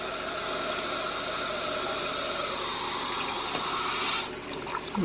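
Korky universal toilet fill valve refilling the tank: water hissing in, its tone dropping as the tank nears full, then the valve shutting off fairly abruptly about four and a half seconds in. Near the end comes a brief sound that falls in pitch.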